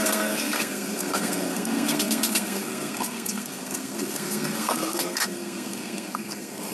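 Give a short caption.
Enamelled copper magnet wire being worked by hand into the slots of a three-phase induction motor's stator during rewinding.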